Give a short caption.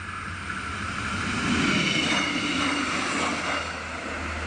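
A Class 628 diesel multiple unit passing over the crossing.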